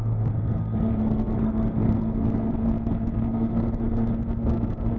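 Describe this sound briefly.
Motorcycle engine running at a steady cruising speed on the highway, with wind rushing over the microphone.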